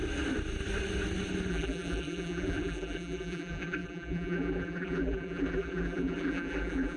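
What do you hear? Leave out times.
Cross-country rally car's engine running hard under load, with rumble of the tyres on a dirt track.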